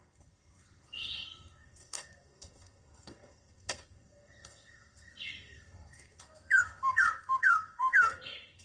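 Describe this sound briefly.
Caged black-throated laughingthrush singing in short, loud bursts of clear whistled notes, some phrases a quick run of four or five falling whistles, with pauses between phrases.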